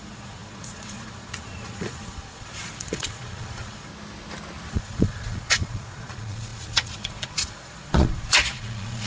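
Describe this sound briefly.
Footsteps and scattered sharp clicks and knocks.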